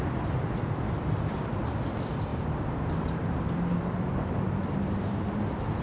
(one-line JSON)
{"title": "Narbonne (Central bus station), Narbonne, France - It happens when a train passes", "date": "2021-12-24 10:05:00", "description": "train, city noise in the background\nCaptation Zoom H4N", "latitude": "43.19", "longitude": "3.00", "altitude": "14", "timezone": "Europe/Paris"}